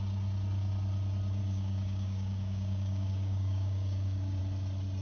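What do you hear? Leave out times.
Vehicle engine idling steadily at a standstill, a low even hum.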